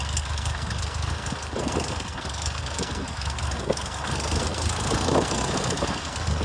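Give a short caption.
Aeronca Champ's air-cooled flat-four engine idling steadily with its propeller turning, a low even throb.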